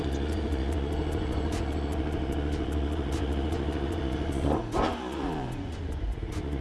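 Yamaha MT-10 crossplane inline-four with an Akrapovic exhaust idling steadily, with one quick throttle blip about four and a half seconds in that rises sharply and falls back to idle.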